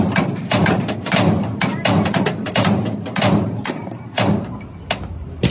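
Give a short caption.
Hammer blows on a truck's front steering knuckle, working the king pin out.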